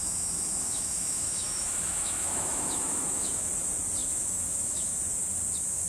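Steady high-pitched insect buzzing, with a short falling chirp repeated about every three-quarters of a second. Underneath is a low steady rumble, and a brief swell of rushing noise comes about halfway through.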